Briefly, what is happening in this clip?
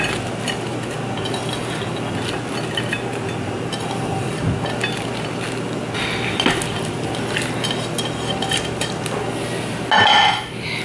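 Ceramic plates and a ceramic mixing bowl clinking and knocking together as chopped vegetables are scraped from a plate into the bowl. There are small clicks and a few sharp knocks.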